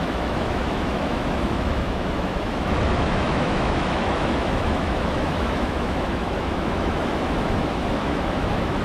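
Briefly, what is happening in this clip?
Steady rushing and hissing of the churning wake behind the cruise ship Symphony of the Seas, with wind buffeting the microphone as a low rumble underneath.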